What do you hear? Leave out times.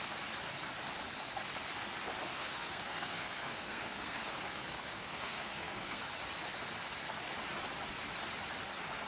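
Summer cicada chorus: a steady, high-pitched buzz.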